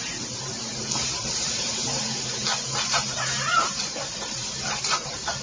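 Sliced onions and curry leaves sizzling in hot oil in an aluminium kadai, with a steel spoon stirring and scraping the pan from about a second in.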